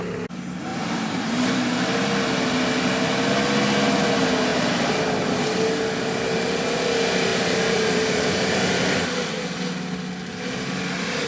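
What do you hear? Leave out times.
Nissan Patrol 4x4's engine working hard as the truck crawls through deep mud ruts.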